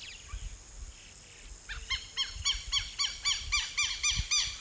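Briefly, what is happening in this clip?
A steady high insect drone.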